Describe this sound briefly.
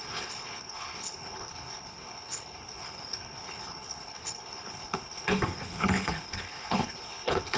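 Hollow knocks and clatter of split bamboo pieces being handled and laid onto a bamboo roof frame, in scattered groups.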